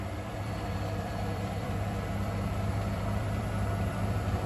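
Bosch Serie 4 front-loading washing machine with an EcoSilence Drive motor, its drum spinning fast in the final full spin cycle, heading for 1400 RPM. It makes a steady low hum.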